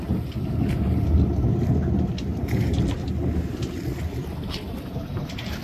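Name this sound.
wind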